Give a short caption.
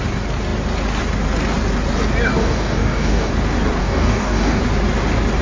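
Steady low rumble of the fire service aerial ladder truck's engine running.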